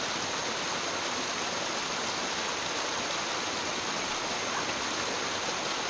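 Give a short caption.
Water rushing over the rocks and small cascades of a boulder-strewn rainforest stream: a steady wash of noise.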